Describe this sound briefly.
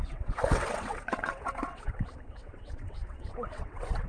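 Shallow water splashing and sloshing as someone wades and handles a hooked fish.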